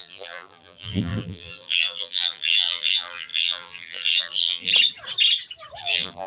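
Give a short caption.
A flock of budgerigars chattering and squawking continuously, a dense run of quick, high chirps and warbles.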